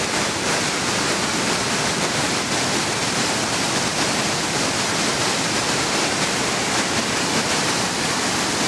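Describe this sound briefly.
River in flood: fast, muddy floodwater rushing and churning in a loud, steady rush with no letup.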